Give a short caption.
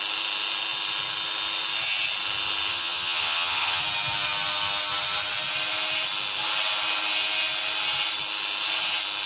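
Handheld electric rotary tool running steadily with a high-pitched whine, its fine bit carving into the wood of a pipe.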